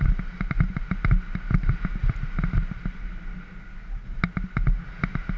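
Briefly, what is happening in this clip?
Mountain bike rolling fast down a gravel dirt trail, heard from a helmet camera: tyres crunching over the gravel, many small clicks and knocks from the bike and the camera rattling over bumps, and wind rumbling on the microphone.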